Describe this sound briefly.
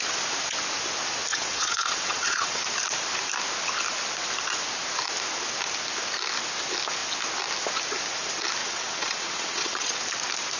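Close crunching and chewing of crispy deep-fried water snake.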